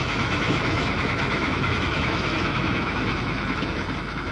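Narrow-gauge steam train running past, a steady rolling rattle of wheels and coaches on the track that slowly grows fainter near the end.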